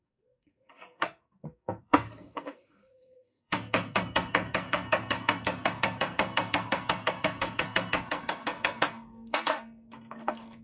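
Ball-peen hammer striking the end of a steel rod clamped in a bench vise, peening it over to form a rivet head. A few separate taps come first, then a fast, even run of about six strikes a second for about five seconds. After the run the steel rings on, with a few last taps.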